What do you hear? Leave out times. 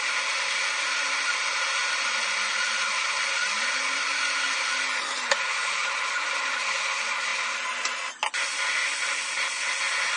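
Gas torch flame hissing steadily as it heats a link of a sterling silver chain.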